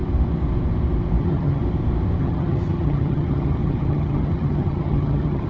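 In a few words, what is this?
bus engine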